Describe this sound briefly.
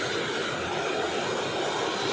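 Steady rush of turbulent muddy floodwater pouring through a breached canal.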